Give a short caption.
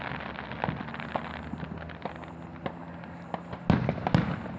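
Aerial fireworks shells bursting in a string of sharp bangs at irregular intervals.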